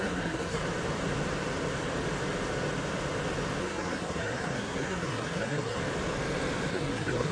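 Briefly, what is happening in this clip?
A car's engine and tyres on paved road heard from inside the cabin while driving at a steady speed: a steady, even rumble that does not change.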